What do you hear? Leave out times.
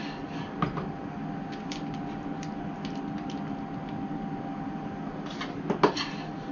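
A spoon scraping and knocking against a skillet as meat filling is scooped out and pressed into pepper halves on a foil-lined tray: scattered short knocks.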